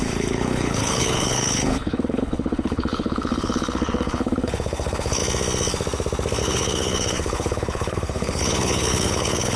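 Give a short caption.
Small dirt bike engines running steadily at low trail speed, a rapid even firing beat.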